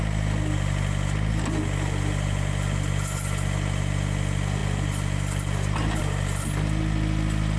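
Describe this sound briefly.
2005 John Deere 110 tractor loader backhoe's diesel engine running steadily while the front loader is worked up and down. A higher tone comes and goes several times over the engine, and there are a few sharp clunks.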